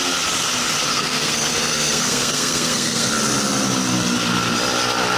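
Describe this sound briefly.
Bajaj Pulsar 200 NS single-cylinder engine at racing revs, heard from on board the bike with wind rushing past.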